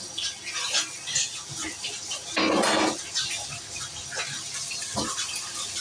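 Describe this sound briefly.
Metal kitchen utensils and pots clattering and scraping.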